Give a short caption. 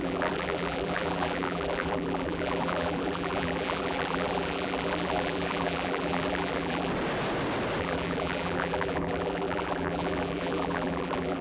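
Heavy wind noise on the microphone, a steady loud rush that overloads the recording and covers everything else.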